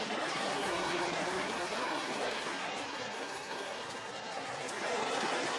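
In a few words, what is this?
waves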